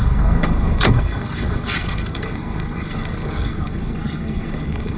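Sounds aboard a small boat on calm water: a low rumble that drops away after a sharp knock about a second in, then a lighter tap near two seconds and a fainter steady background.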